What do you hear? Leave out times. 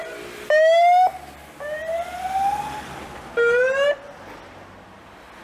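Police car siren sounding as parade cars drive past. It gives two slow wails that rise and fall.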